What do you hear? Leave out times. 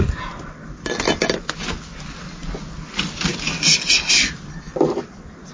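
Metal cooking pot and utensils clinking and knocking as they are handled, in short irregular clusters.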